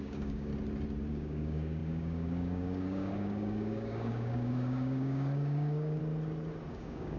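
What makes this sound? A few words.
car engine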